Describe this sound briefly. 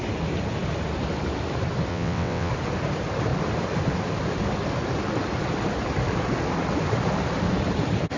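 Steady rushing of a waterfall, water cascading over rock ledges into pools.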